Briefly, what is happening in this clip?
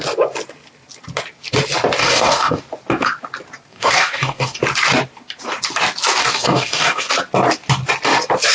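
Cardboard boxes being handled: loud knocks and scrapes as sealed hockey-card hobby boxes are pulled from a cardboard shipping case and stacked.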